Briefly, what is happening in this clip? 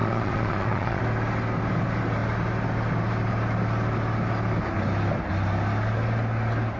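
M813 6x6 truck's Cummins 250 six-cylinder diesel running hard, pulling the loaded truck through deep mud up a slope.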